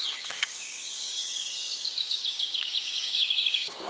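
Several songbirds singing together, a dense run of quick high chirps that stops short near the end.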